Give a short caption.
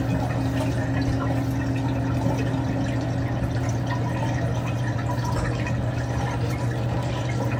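Running water of a reef aquarium's circulation: a steady trickling, splashing wash of water with faint drips, over a steady low hum.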